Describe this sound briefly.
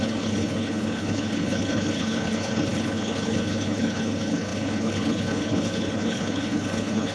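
Single-phase capacitor-run induction motor and the load machine coupled to its shaft, running under load at about 1,444 rpm. The sound is a steady, unchanging hum.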